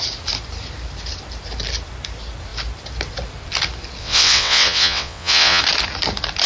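Rustling and crinkling of a translucent packaging sleeve and a stack of photo prints being handled. Faint at first, it turns into several louder rustles from about halfway through.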